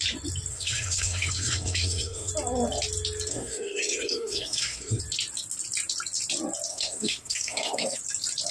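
Water running from an outdoor tap into a plastic bucket, with irregular splashing and dripping as a wet puppy is washed by hand under it.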